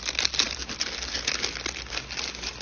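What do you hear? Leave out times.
Thin plastic packets crinkling and rustling as a hand rummages through a stack of plastic-wrapped face masks.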